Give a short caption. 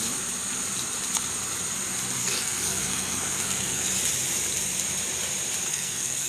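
Electric stand fan running steadily close by, blowing air over the glowing charcoal under rows of satay skewers, with a steady hiss.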